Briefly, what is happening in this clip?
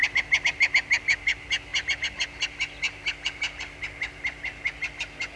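A bird calling a long run of rapid, evenly pitched notes.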